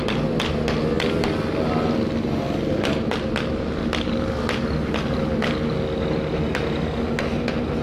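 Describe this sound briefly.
Motorcycle engines running at low speed in a slow group ride.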